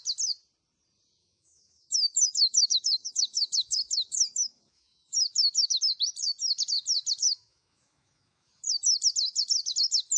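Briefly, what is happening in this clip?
A caged white-eye singing.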